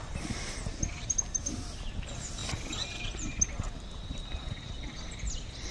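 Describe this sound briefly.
Hoofbeats of a horse galloping away over a sandy dirt track.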